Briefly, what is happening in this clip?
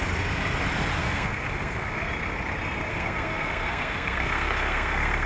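Steady city road traffic: engines of buses, cars and motorbikes running in a continuous low rumble.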